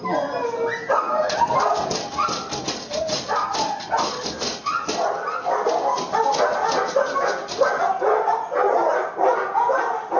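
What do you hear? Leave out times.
Shelter dogs barking, yipping and whining without a break in a kennel run, their calls overlapping; they are excited because a walker has come to take a dog out.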